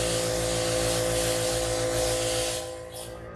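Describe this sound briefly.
Airbrush spraying a light coat of paint, a steady hiss of air, over the steady hum of a small airbrush compressor running.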